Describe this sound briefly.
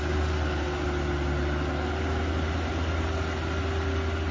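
100 hp crawler tractor's diesel engine running steadily as it drives across a wet field.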